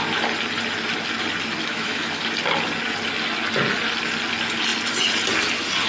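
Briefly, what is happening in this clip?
Potato and cauliflower pieces sizzling as they fry in a kadhai while a perforated metal spatula stirs them, with about nine sharp knocks of the spatula against the pan.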